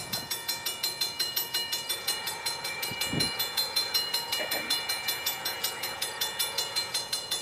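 Railroad grade-crossing warning bell ringing in a rapid, even rhythm, its signal activated by an approaching train.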